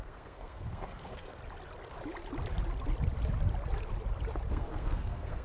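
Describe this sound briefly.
River current rushing and splashing right by the microphone, with a low rumble of wind buffeting it.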